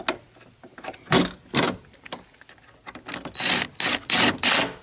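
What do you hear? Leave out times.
Clicks and knocks of a bolt and seat-belt hardware being handled and fitted.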